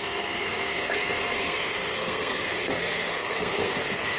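Countertop blender motor running steadily, puréeing pork liver, onion and herbs with cream; the whir grows a little louder and brighter about half a second in.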